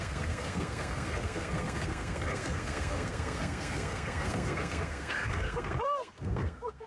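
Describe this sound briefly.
Steady rumbling noise of wind buffeting the microphone and water churning under a pedal boat as it is pedaled across a lake.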